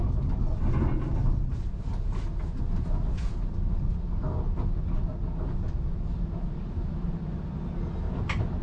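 Steady low rumble of a TTC streetcar, setting in abruptly, with scattered light clicks and rattles and one sharper click near the end.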